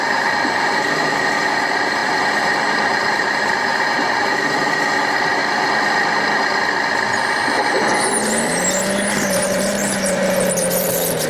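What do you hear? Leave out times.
Radio-controlled construction models running with a steady high whine.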